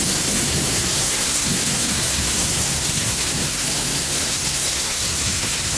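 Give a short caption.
Heavy downpour: steady rain hissing onto wet paving and a porch roof, with thunder rumbling low underneath.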